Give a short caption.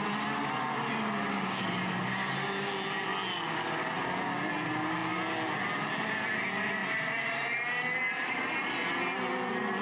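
Several racing kart engines running round a circuit at once. Their overlapping pitches keep rising and falling as the karts accelerate out of corners and back off into them.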